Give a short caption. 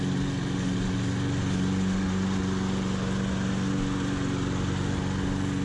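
Cub Cadet SC900 23-inch self-propelled walk-behind lawn mower, its 190cc engine running steadily under load while mowing grass.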